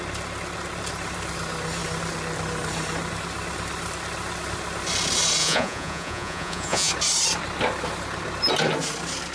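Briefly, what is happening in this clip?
John Deere backhoe loader's diesel engine running steadily as the boom and bucket work through reeds, its note strengthening in stretches.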